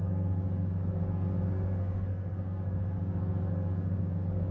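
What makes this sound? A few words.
ferry engine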